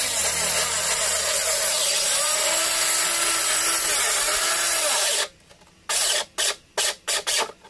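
Corded handheld circular saw cutting through 18 mm plywood, its motor pitch dipping and wavering under load, then cutting off about five and a half seconds in. A few short bursts of noise follow.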